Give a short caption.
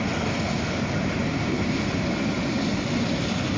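Rhaetian Railway Ge 6/6 I 'Crocodile' electric locomotive passing with a freight train.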